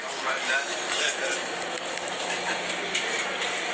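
Indistinct background voices and chatter over steady ambient noise, with a low steady hum in the second half.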